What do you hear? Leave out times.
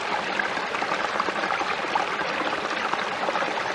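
Small spring creek trickling and splashing steadily over rocks in a shallow, narrow channel.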